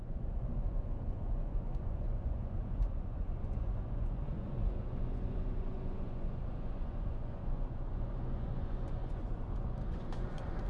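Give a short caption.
Car driving, heard from inside the cabin: a steady low rumble of engine and tyres on the road.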